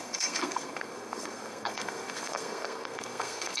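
Scattered light clicks and knocks, about eight in all, from someone climbing into a tractor cab past the open door, over a faint steady low hum.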